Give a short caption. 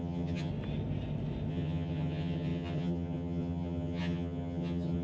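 Steady low rumble and hum inside the passenger cabin of a Trenitalia ETR 485 Pendolino train running at about 55 km/h, with scattered short sharp clicks and ticks.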